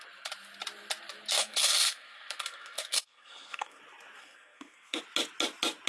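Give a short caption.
Tool work on a 6R80 transmission case: scraping and clattering.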